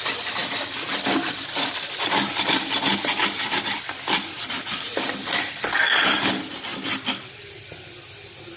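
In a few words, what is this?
scrubbing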